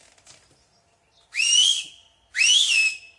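Two short, loud, high whistles about a second apart, each sliding quickly up to a held note and then dropping away; a few faint knocks come before them.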